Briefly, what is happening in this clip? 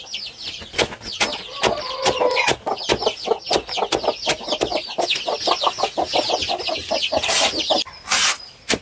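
Machete slicing a peeled bamboo shoot into rounds against a wooden block.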